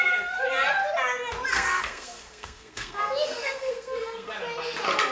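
Young girls' high-pitched voices as they play, chattering and calling out without clear words, with a few light knocks among them.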